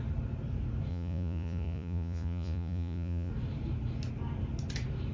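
A steady low rumble, with a few short, crisp snips of scissors cutting a wig's lace, the clearest pair about four and a half seconds in.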